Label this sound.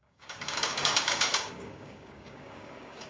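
ratchet wrench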